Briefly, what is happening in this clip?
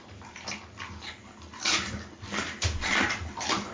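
Pit bull eating raw food close to a microphone: irregular wet smacks, licks and crunches of chewing, in uneven bursts.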